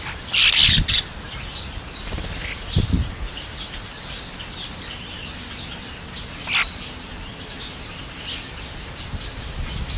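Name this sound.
birds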